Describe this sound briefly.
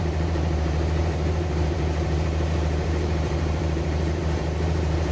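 Sawmill machinery running steadily with a constant low drone, as a large trembesi log is fed through the saw.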